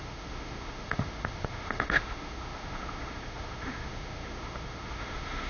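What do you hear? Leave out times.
Pool leaf-skimmer net sweeping through the water with soft sloshing.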